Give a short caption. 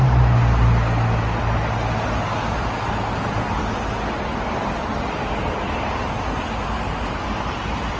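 A motor vehicle passing close by.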